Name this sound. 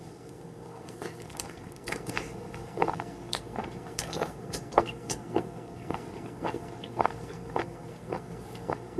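chewing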